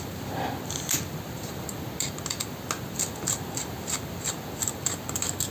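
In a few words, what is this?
knife and screwdriver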